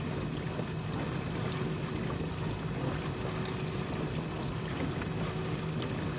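Dishwasher running on a test cycle: a steady rush of water inside the plastic tub over a steady low hum.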